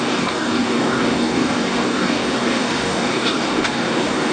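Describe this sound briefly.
Steady drone of steel-plant machinery with a constant low hum, and scattered metallic clinks and knocks as the ladle slide gate mechanism is worked on by hand.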